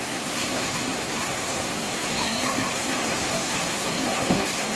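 Heavy rain falling, a steady even hiss, with a brief low thud about four and a half seconds in.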